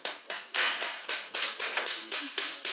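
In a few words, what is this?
tapping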